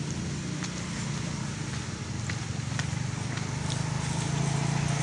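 A small engine running steadily with a fast, even pulse, growing louder over the last couple of seconds, with a few faint clicks over it.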